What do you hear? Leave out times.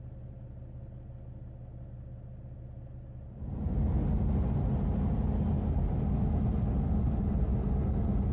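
A road vehicle running: a steady low hum with a few clicks.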